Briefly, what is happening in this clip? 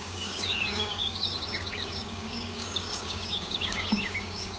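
Honeybees buzzing around an opened hive during an inspection: a steady hum of many bees.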